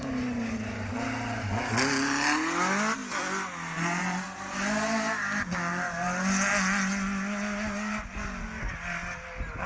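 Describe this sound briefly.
Renault Clio rally car engine revving hard, its pitch climbing and dropping again and again through gear changes.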